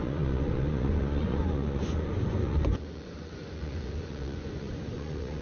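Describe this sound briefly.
City street sound.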